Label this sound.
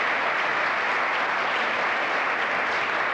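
audience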